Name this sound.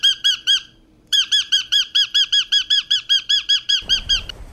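parrot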